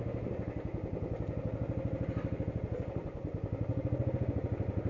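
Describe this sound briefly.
Motorcycle engine running steadily under way.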